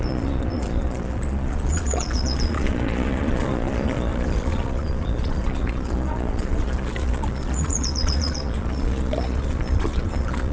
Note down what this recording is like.
Berlin Plänterwald, at the river Spree, place revisited, on an early spring day. During the first minute, the rusty squeeky ferris wheel from the nearby abandoned fun fair can be heard, turning in the wind, also sounds from the power plant and cement factory, they seem to be in operation all the time. (Sony PCM D50, DPA 4060)